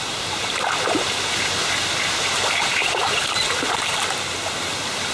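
A hooked fish splashing at the water surface as it is played on a float rod: several short splashes over a steady hiss.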